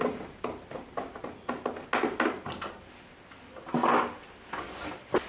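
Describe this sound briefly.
Plastic knocks and clicks of an LG split air conditioner indoor unit's cover being pushed into place and snapping onto its catches: a string of short taps.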